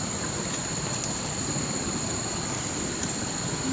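Forest insects droning steadily in two high, unbroken tones, with a few light ticks, the sharpest about three seconds in.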